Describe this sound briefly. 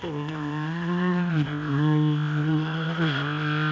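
Skoda Fabia WRC rally cars' turbocharged four-cylinder engines at full throttle on several passes. The pitch climbs hard and drops again and again as the drivers shift through the gears, with a few sharp cracks along the way.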